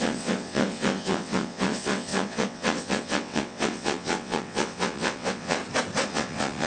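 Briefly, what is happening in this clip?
BR Standard Class 4 2-6-4 tank steam locomotive 80079 accelerating a train, its exhaust beats quickening steadily as it gathers speed.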